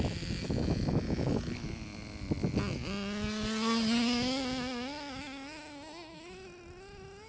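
Clattering knocks for about three seconds. Then the small motor of a radio-controlled off-road truck starts a steady buzzing tone that rises slightly in pitch and wavers, growing fainter as the truck drives away.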